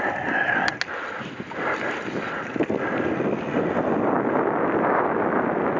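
Mountain bike rolling along a sandy dirt forest trail: steady tyre noise and rattling of the bike, with two sharp clicks about a second in.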